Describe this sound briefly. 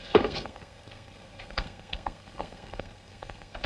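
A few faint clicks and knocks of phonograph records being handled in a wooden record rack.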